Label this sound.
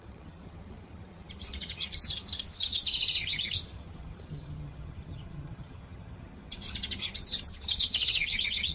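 songbird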